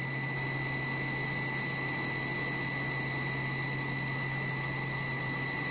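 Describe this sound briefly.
Steady cabin noise inside a Tupolev Tu-134B-3 in flight: the drone of its two rear-mounted Soloviev D-30 turbofans, a constant low hum under a steady high whine.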